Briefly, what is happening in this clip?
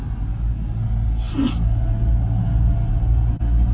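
Car engine and road noise heard from inside the cabin while driving, a steady low drone whose engine hum shifts pitch a few times. Four brief sharp sounds cut through it.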